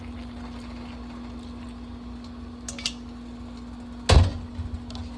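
Kitchen handling sounds at a stovetop wok: a steady low hum, a light click about two and a half seconds in, and one sharp knock about four seconds in.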